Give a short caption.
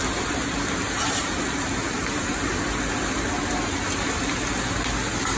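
Vegetable pakoras deep-frying in hot oil: a steady sizzle and bubbling, with a few faint clicks.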